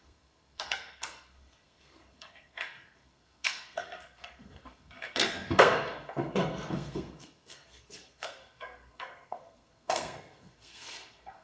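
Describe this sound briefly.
Parts of a Husqvarna 390XP chainsaw and a small hand tool being handled while the bar and chain are fitted: irregular clicks, knocks and scrapes of metal and plastic.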